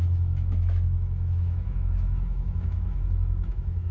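Detroit Diesel engines of a large Hatteras motor yacht idling at the dock before departure: a steady low rumble through the hull. A few faint knocks sound over it as someone climbs the metal-railed ladder to the flybridge.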